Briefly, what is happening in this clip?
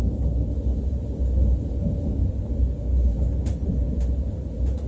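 Steady low rumble of a KTX train heard from inside the passenger cabin, with scattered faint clicks and knocks of the carriage running over the track.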